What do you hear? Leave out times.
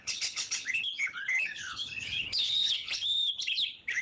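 Oriental magpie-robin singing hard and without a break in a fighting mood: a fast, varied run of loud whistles and notes sliding up and down.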